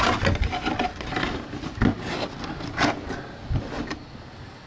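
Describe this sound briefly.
A clear plastic mini-helmet display cube and its cardboard box being handled.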